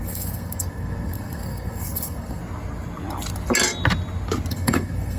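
Dishes and utensils clinking: a quiet first half, then a few sharp clinks from about three and a half seconds in, the first of them the loudest.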